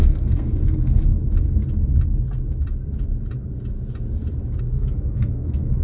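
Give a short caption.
A 2022 Jeep Compass Latitude being driven, with steady low road and engine rumble.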